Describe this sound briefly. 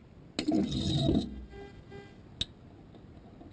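Audio from a sounding rocket's onboard camera high in its flight.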